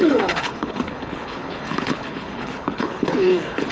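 Tennis balls being struck by rackets and bouncing on a hard court during a doubles rally: a series of sharp pops at irregular intervals, the loudest shortly after the start and about two seconds in.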